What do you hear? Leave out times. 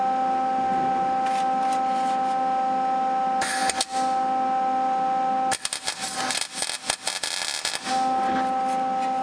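Wire-feed (MIG) welder arc crackling as a nut is welded onto a broken steel bolt stub.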